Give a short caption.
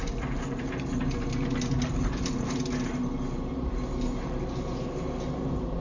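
A mortuary trolley rumbles and rattles as it is wheeled over a hard floor, over a steady low hum.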